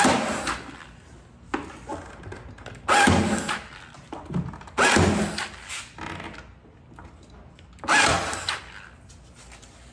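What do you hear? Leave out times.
Bielmeier electric staple gun firing short brad nails into a wooden strip on a buffet.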